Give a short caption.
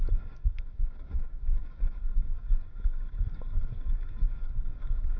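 Wind buffeting the microphone of a handlebar-mounted camera over the rumble and rattle of a mountain bike rolling fast over a sandy dirt trail, with small knocks from bumps in the ground and a faint steady whine throughout.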